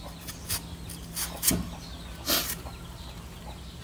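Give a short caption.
A cleaver peeling the skin off a green mango.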